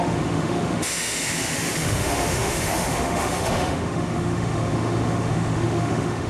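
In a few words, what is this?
train door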